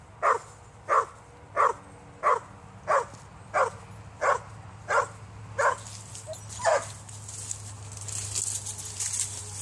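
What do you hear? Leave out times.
Vizsla-Weimaraner dog barking at a cat up a tree.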